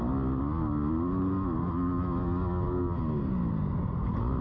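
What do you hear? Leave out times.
Honda CRF250R four-stroke single-cylinder engine under way on a motocross track, revving up and down over and over, its pitch rising and falling with the throttle.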